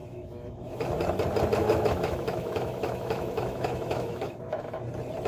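Domestic electric sewing machine straight-stitching fabric, its needle running in a fast, even rhythm that picks up about half a second in.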